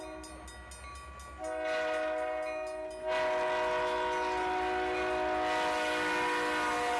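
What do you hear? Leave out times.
Reading and Northern GP30u diesel locomotive's chime air horn blowing the grade-crossing signal, long, long, short, long, growing louder as the train comes close and passes. A low rumble of the moving train runs underneath.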